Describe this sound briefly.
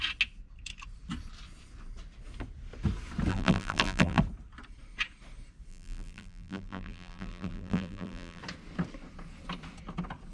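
Handling noise from work on a hybrid car's IMA battery pack: irregular clicks, taps and knocks as hands and tools move metal covers, bolts and plastic connectors.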